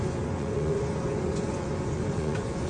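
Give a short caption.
Eggs sizzling in a hot wok while a steel wok spatula scrapes and stirs them, striking the wok with sharp clinks now and then. A steady roar and a low hum run underneath.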